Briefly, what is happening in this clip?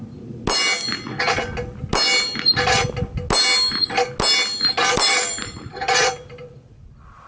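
Glock 43 9mm pistol firing at steel targets, the hit plates clanging and ringing after the shots.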